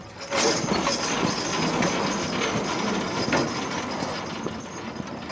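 A team of draft horses dragging a weighted sled loaded to 3,600 lb through the dirt: a dense scraping, clattering noise of sled and hitch starts suddenly about half a second in and runs on, with a sharp knock about three and a half seconds in.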